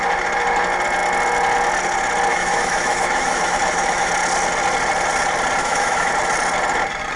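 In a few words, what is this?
bench grinder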